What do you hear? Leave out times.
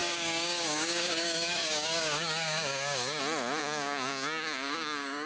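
Motorcycle engine held at high revs while the rear wheel spins in loose sand, over a wide hiss.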